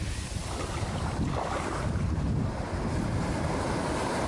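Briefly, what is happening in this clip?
Sea waves washing onto a beach, a steady rushing that swells and eases, with wind buffeting the microphone.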